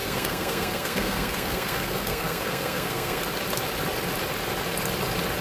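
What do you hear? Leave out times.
Light rain falling steadily.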